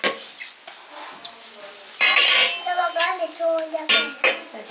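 A wooden spatula stirs and scrapes chunks of beef in a metal cooking pot, knocking against the pot several times. The loudest scrape comes a little over two seconds in.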